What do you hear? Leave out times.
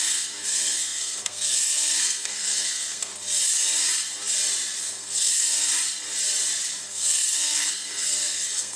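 Coffee beans tumbling in the rotating perforated stainless-steel drum of a Tiny Roaster home coffee roaster during a roast.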